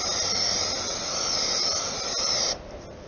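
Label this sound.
spray can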